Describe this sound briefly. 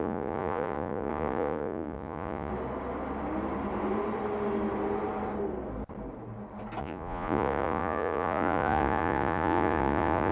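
International Harvester TD20E bulldozer working, its 800 cubic inch DVT800 V8 diesel running hard with engine speed rising and falling.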